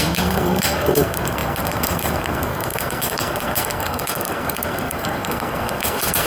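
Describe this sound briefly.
Wood fire burning in an open fire pit, crackling with many sharp, irregular pops from the burning logs.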